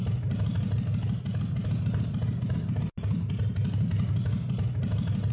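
Harley-Davidson Fat Bob V-twin running steadily through a KessTech ESM3 exhaust, a loud, deep, fast-pulsing exhaust note. It cuts out for a moment a little past halfway through, then resumes.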